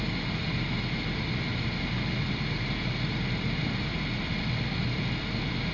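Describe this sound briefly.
Cabin noise inside a Eurocopter EC120 Colibri helicopter in flight: the steady noise of the turboshaft engine and rotors, with a fast low beat from the main rotor blades.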